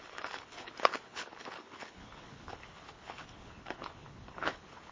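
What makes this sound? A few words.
footsteps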